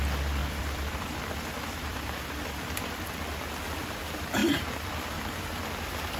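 Steady rain falling around the campsite, a soft even hiss. A low rumble dies away about half a second in, and one short sharp sound, the loudest thing here, comes just past the middle.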